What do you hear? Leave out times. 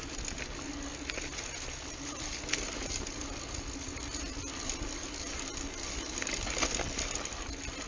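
Mountain bike ridden fast along a dirt singletrack: wind buffeting the microphone, tyres rumbling over the trail and the bike knocking and rattling over bumps.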